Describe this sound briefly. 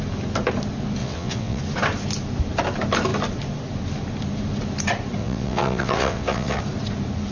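Trading-card packs and cards being handled: scattered crinkles, rustles and the tearing of pack wrappers, with short taps and clicks as cards are sorted. The sounds come irregularly.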